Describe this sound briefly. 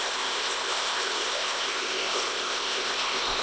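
Lionel O-gauge toy train running on three-rail track: steady whirring of the locomotive's electric motor and the wheels on the rails.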